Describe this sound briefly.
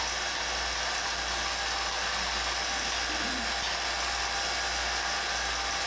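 A steady low hum with a constant hiss over it, unchanging throughout.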